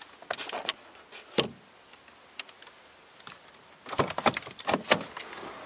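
Scattered clicks and knocks from handling parts of a 2011 Kia Cerato's rear cabin. Then the rear door's inside handle is pulled and the door unlatches and opens with a quick cluster of loud clunks, after which a steady outside noise comes in.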